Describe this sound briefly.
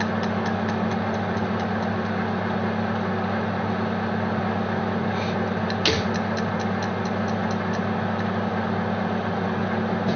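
Metal lathe running with a cutting tool facing a spinning aluminium fixture that holds a carburettor top. A fast, even ticking rides on the steady machine hum as the cut stops and starts.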